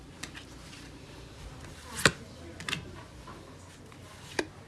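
Trading cards being handled and flipped through: a few scattered sharp clicks and snaps, the loudest a little over two seconds in.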